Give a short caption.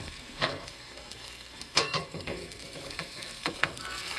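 Oat pancake sizzling in butter in a nonstick frying pan, with a spatula scraping under it and knocking against the pan a few times as it is lifted out.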